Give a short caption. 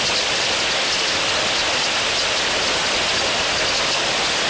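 Heavy rain falling steadily onto water and bush: an even, unbroken hiss.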